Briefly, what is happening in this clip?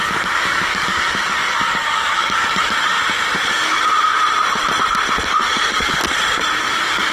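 Sodi SR4 rental kart's engine running steadily under load, heard from the kart itself.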